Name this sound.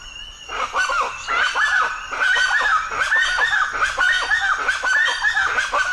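bird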